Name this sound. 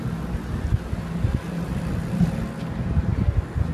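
outdoor ambience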